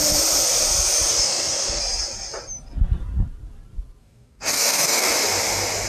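A woman breathing forcefully through one nostril at a time in alternate-nostril breathing. One long breathy hiss of about three seconds slowly fades out. After a short pause with a few soft thumps, a second long breath through the other nostril begins near the end.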